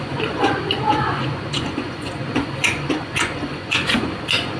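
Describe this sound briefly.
Close-up eating sounds of noodle soup: chewing and slurping, with chopsticks and a metal spoon clicking many times against a ceramic bowl.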